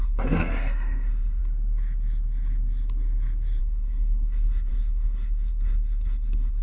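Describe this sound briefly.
Wire loop sculpting tool scraping oil-based modelling clay in many short, quick strokes, with a steady low electrical hum underneath.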